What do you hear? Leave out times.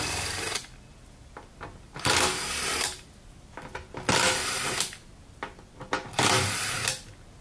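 Cordless power driver backing out the screws of a motorcycle fuel tank's pump cover plate.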